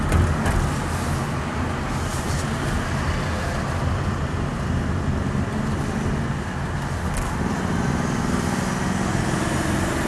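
Car being driven through city traffic, heard through a dashcam in the cabin: a steady low drone of engine and road noise.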